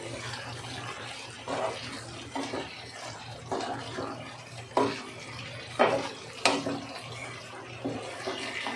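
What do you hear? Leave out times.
Wooden spatula scraping and knocking against a nonstick pan while stirring a thick vegetable curry, in scattered strokes.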